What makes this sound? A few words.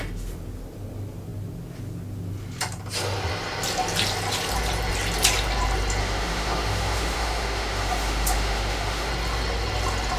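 water tap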